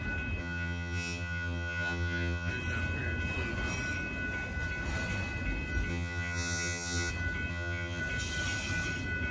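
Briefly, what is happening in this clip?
Freight train of autorack cars rolling past at a grade crossing, a steady rumble of wheels on rail. Several steady high-pitched tones ring above it the whole time.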